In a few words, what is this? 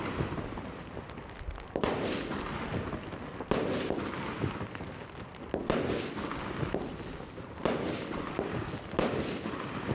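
firework cake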